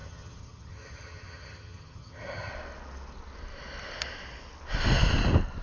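Heavy breathing of a person out of breath from climbing uphill, with a loud breath about four and a half seconds in.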